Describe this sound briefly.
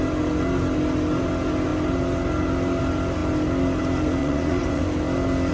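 Engine of a small crew boat running steadily under way, its hum holding one pitch, over a low rush of water and wind.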